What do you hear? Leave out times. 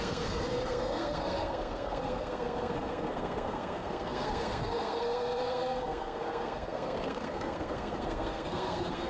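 Sur-Ron electric dirt bike with a 72-volt battery, its motor whine rising and falling in pitch as the rider speeds up and slows on the trail, over a steady rush of tyre and wind noise.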